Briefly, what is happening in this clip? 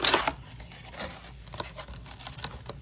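Packaging of a trading-card booster box being handled: short scrapes and rustles.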